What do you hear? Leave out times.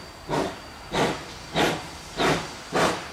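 Exhaust chuffs of the Rio Grande Southern #20, a narrow-gauge 4-6-0 steam locomotive, working under steam.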